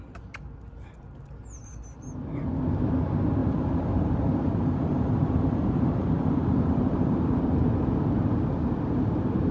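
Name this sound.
dog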